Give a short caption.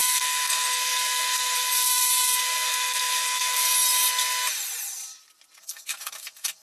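Table saw running with a steady motor whine while its blade rips plywood panels, with the hiss of the cut over the whine.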